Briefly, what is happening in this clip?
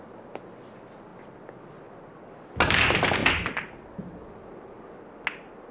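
Billiard balls on a pool table.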